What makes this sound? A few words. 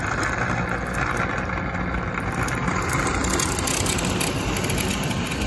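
model train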